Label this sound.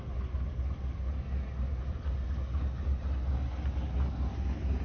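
car engine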